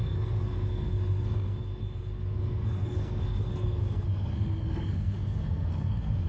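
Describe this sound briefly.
EMD SD40-2 diesel locomotive under way, its 16-cylinder two-stroke diesel and running gear making a loud, steady low rumble.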